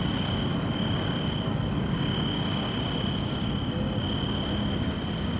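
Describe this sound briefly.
Tractor-mounted rotary road-sweeper brush scrubbing the road, a steady hiss over the tractor's running engine, with a high steady whine that comes and goes.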